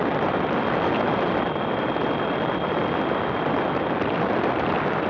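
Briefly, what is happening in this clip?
A motorcycle riding at road speed: steady wind rush over the bike-mounted camera's microphone, with the engine running underneath.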